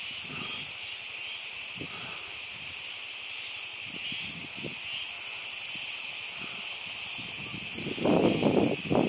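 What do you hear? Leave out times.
A chorus of Kuroiwa's cicadas (Meimuna kuroiwae) keeps up a steady, high, loud buzzing.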